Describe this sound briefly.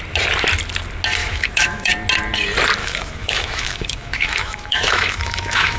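Softshell turtle meat being stir-fried in a pan: repeated quick scrapes and clinks of the stirring utensil against the pan over light frying.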